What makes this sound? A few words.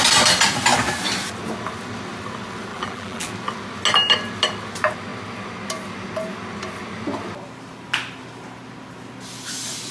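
frying pan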